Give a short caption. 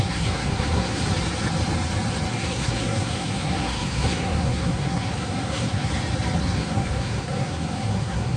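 Chicken liver, onions and garlic sizzling in a frying pan over a steady mechanical hum.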